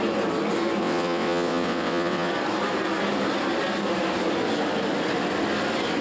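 A pack of winged sprint cars racing around a dirt oval, their V8 engines at high revs in a steady, loud, continuous engine noise.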